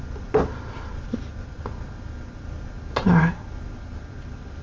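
Two short knocks from hands handling the pen and paper on a desk: a sharp click about half a second in and a duller knock about three seconds in. Otherwise only quiet room tone.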